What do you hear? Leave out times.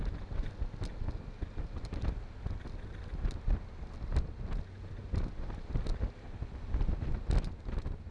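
Open-top buggy's engine running while driving, heavily buffeted by wind on the microphone.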